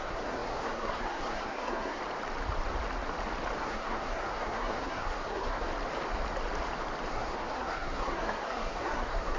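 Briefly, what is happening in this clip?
Eel River running fast and shallow over gravel: a steady rushing of water.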